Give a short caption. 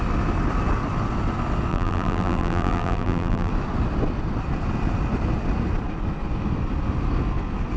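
Heavy wind rush on the rider's microphone over the steady running of a Yamaha R15's single-cylinder engine in sixth gear, the bike slowing gradually from highway speed.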